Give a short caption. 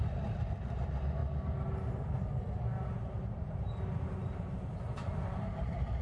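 Slow-moving freight train passing: tank cars and covered hopper cars rolling on the rails with a steady low rumble, under the drone of the EMD GP38-2 diesel locomotive that leads them.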